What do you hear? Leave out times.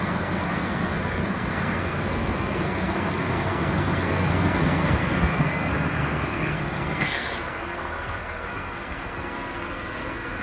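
CAT 924 wheel loader's diesel engine idling steadily.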